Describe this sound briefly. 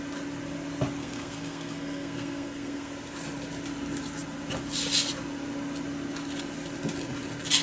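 Paper being handled: a sheet of envelope paper lifted, unfolded and refolded, with scattered rustles, crinkles and light taps against the craft mat. A steady low hum runs underneath.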